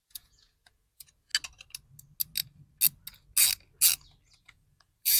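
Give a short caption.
Metal parts of a universal exhaust rain flap clicking and scraping as it is screwed together by hand.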